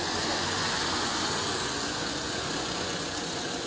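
Force Traveller ambulance van's diesel engine running steadily at low speed as the van rolls slowly past.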